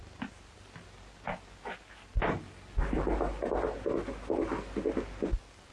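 A sharp knock, then a quick run of footsteps thudding at about four or five a second that stops shortly before the end.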